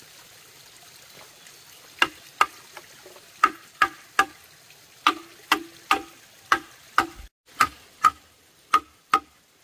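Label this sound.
wood striking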